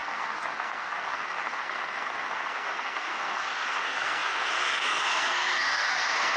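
Steady rain hiss, with a vehicle passing on the wet road: its tyre hiss swells up over the second half.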